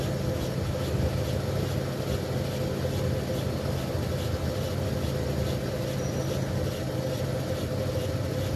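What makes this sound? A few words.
engine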